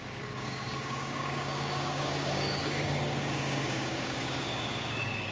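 A passing vehicle with a steady low hum that grows louder toward the middle and then fades, with faint high-pitched squeals near the end.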